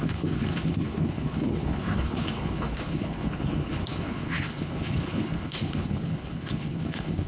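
Wood fire crackling in a fireplace: faint, irregular pops and snaps from the burning logs.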